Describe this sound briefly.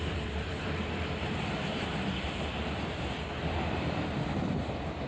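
A train running past with a steady low rumble.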